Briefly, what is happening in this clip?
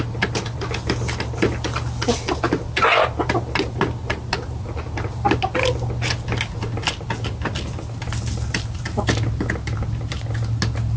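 Hens pecking crumbles from a plastic feeder tray: a quick, irregular patter of beak taps and clicks.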